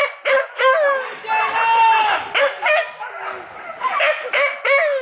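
Boar-hunting dogs yelping and baying in a string of short, high cries that each drop in pitch, with one longer drawn-out cry about one and a half seconds in.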